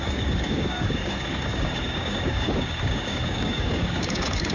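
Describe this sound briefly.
Electric anchor windlass hauling in the anchor, its motor running steadily as the chain rode is pulled up over the bow roller and onto the deck.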